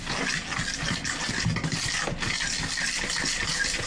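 A hand stirring dry flour and salt around in a bowl: quick, irregular scratchy rustling strokes.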